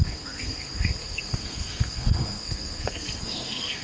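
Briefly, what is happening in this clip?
Steady high-pitched drone of insects.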